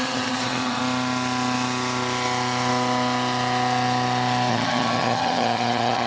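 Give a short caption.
Diesel engine of a pulling tractor running flat out under heavy load as it drags a weight sled, black smoke pouring from the stack; one steady, unbroken engine tone held at high revs.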